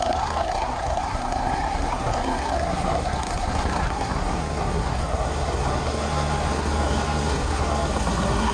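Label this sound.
siren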